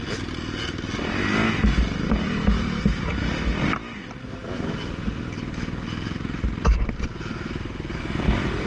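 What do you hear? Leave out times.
Dirt bike engines idling and blipping, among them a 2015 Yamaha YZ450F's four-stroke single.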